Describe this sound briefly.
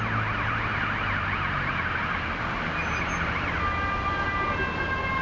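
Emergency vehicle siren sounding in a two-tone pattern.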